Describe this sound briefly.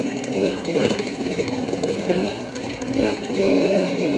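Dirt bike engine being ridden hard.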